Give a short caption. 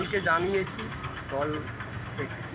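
A man talking into a close microphone in short phrases broken by pauses.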